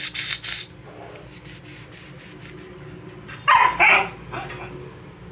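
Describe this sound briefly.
Someone whistling and making quick kissing clicks to call a Labrador puppy.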